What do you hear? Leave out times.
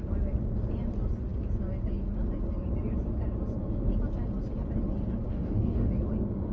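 Steady road and engine rumble heard inside a moving car's cabin.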